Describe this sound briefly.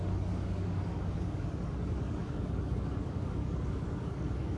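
A car ferry's engines running with a steady low hum and drone.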